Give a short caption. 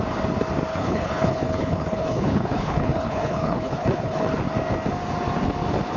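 Passenger train running along the track, heard at an open carriage window, with the clickety-clack of the wheels over the rail joints.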